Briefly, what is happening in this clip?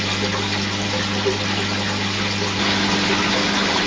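Aquarium filtration running: a steady rush of moving water over a constant low electrical hum from the pump. The texture shifts slightly a few times.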